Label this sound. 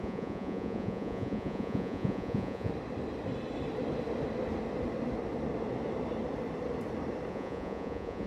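train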